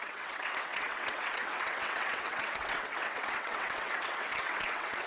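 Chamber full of legislators and gallery visitors applauding: many people clapping together, breaking out suddenly and holding steady.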